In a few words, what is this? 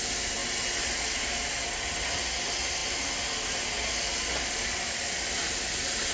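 steam locomotive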